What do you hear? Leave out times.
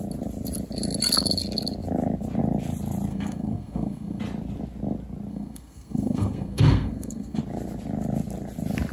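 Young orange tabby kitten purring steadily and faintly, close to the microphone. A few clicks and knocks from the plastic treat-wheel toy it is pawing break in.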